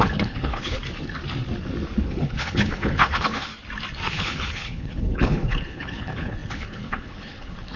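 Mountain bike running down a dirt trail, heard through a camera mounted on the bike: a continuous rumble of tyres on the ground and wind, with frequent knocks and rattles as the bike goes over bumps.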